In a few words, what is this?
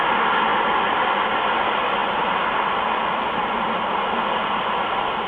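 hiss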